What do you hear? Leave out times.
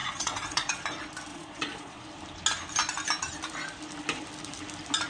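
A metal spatula scraping and clinking irregularly against a wok while stirring a thin broth over the heat, with a steady sizzle underneath.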